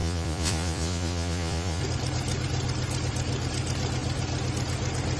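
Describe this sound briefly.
Chevrolet 327 V8 idling steadily with a low, even hum.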